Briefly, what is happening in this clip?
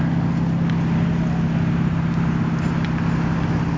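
Steady car engine and road noise from a line of cars driving past on a road.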